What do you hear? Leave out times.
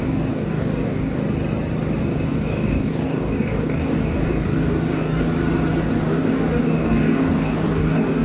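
The Mighty Mite portable sawmill's Volkswagen-derived gas engine running steadily.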